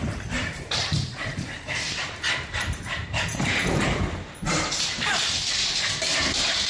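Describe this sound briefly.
Dogs barking and yipping in play, with scuffling and thumps as they race about; a stretch of rustling hiss fills the later part.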